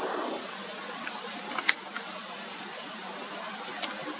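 Distant twin-engine jet airliner on final approach, a steady rushing engine noise, with wind on the microphone and one sharp click about two seconds in.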